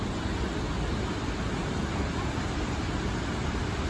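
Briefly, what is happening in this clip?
Snoqualmie Falls, a large waterfall, giving a steady, loud rush of falling and crashing water.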